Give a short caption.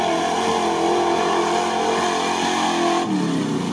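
Engines of a Nissan Patrol and a stripped-down V8 Range Rover revving hard as the two 4x4s launch and race through deep mud.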